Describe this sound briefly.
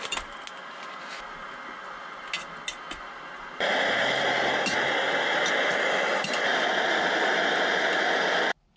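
Camp cooking in a pot: clicks and clinks of a utensil working the curry.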